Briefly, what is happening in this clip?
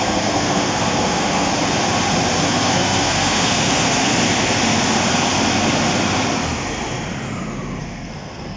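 British Rail Class 153 diesel railcar pulling away from the platform. A steady hiss starts at the outset.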